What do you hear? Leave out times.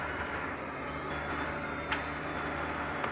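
Heavy rotator tow truck's diesel engine running steadily to power the boom and winch as it lifts a car.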